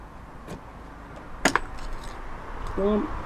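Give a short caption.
Scattered light clicks and clinks of a hand tool working the plastic retaining clips under a car's front bumper.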